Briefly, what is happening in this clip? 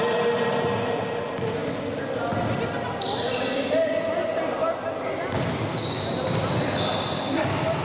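Indoor basketball game in an echoing gym: a basketball bouncing on the wooden court, sneakers squeaking, and players and onlookers calling out.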